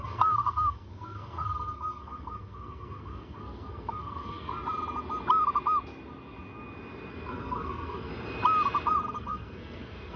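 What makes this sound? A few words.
zebra dove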